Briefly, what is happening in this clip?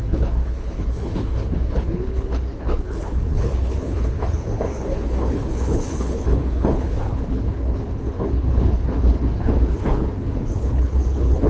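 A moving passenger train, the Alipurduar–Mariani Intercity Express, running with a steady low rumble. Short rattles and wheel clicks come through it, and faint high squeals sound now and then.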